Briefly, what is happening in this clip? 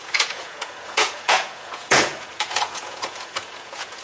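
Plastic snap clips of a laptop's bottom cover clicking and snapping as they are unlatched by hand around the case edge. An irregular series of sharp clicks.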